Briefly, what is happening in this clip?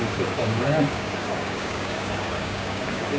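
Linear diaphragm pond air pump humming steadily under a constant rushing noise.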